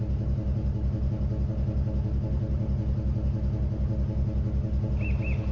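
Steady low throb of a river cruise ship's engine, pulsing about six times a second. A few short high chirps come in near the end.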